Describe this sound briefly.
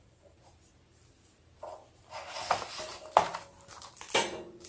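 Handling noise from a hardcover picture book being held up and shifted, its paper pages rustling and scraping.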